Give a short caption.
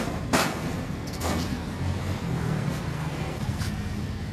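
Scattered sharp knocks and clanks of steel-plate wardrobe panels and shelves being handled and fitted into the wardrobe frame, over a steady rumble of street traffic.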